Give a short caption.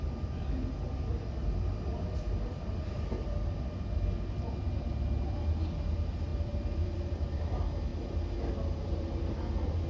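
Inside a moving RER D double-deck suburban train: a steady deep rumble and rattle of the carriage on the track, with faint tones shifting slightly in pitch.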